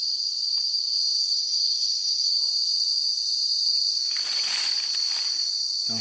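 Insects in the forest droning with one steady, high-pitched buzz. A short rustling noise comes about four seconds in.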